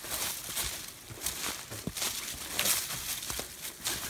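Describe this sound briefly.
Footsteps through dry fallen leaves and brush: irregular crunching, rustling and small twig snaps as people push through undergrowth.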